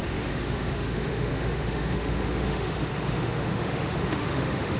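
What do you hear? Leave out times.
Steady low rumble of road traffic, a continuous background din with no distinct events.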